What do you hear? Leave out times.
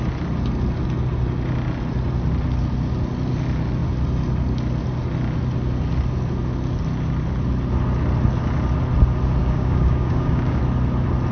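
Boat engine running steadily with a constant low hum, with wind on the microphone.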